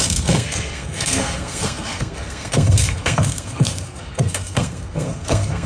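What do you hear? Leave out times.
Scattered taps, knocks and rustles as a locker bin hung on duct-tape straps is handled and pulled up into its cut-out in a fiberglass cockpit.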